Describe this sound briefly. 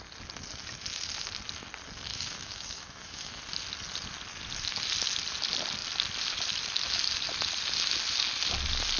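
Butter sizzling as it melts in a cast-iron frying pan over a campfire.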